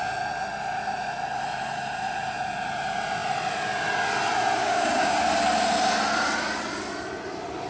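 JetCat PHT3 turbine of a 1:4 scale EC 145 model helicopter running with a steady whine over the rotor noise as the helicopter flies past. It grows louder a little past the middle, then dips near the end.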